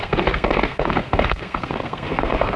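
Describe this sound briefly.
Horse hooves galloping on a dirt track.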